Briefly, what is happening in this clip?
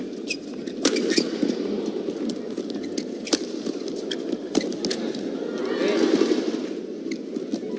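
Badminton play in an indoor arena.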